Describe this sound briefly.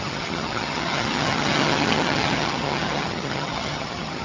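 Sea washing against rocks, with wind on the microphone.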